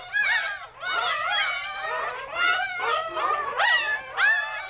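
A litter of newborn Scottish Deerhound puppies crying and squealing together, many high-pitched calls overlapping without a break.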